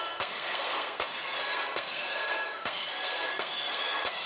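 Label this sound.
pistol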